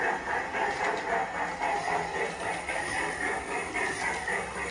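PIKO G-scale model train running on its track: a steady mechanical running sound whose loudness pulses a few times a second.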